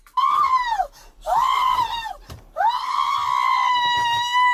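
A woman screaming three times, high-pitched: two short screams that drop in pitch at the end, then a long scream held steady.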